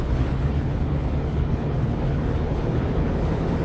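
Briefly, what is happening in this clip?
A vehicle driving along a rough sandy track, heard from inside the cab: steady low rumble of engine and tyres.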